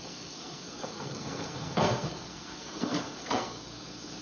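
A kitchen utensil drawer pushed shut with a sharp knock about two seconds in, followed by two lighter knocks, over the steady low sizzle of chopped vegetables cooking in a skillet.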